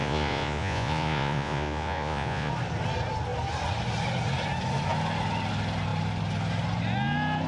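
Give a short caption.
Off-road race truck engines revving up and dropping off again and again as they run a dirt course, with voices in the background.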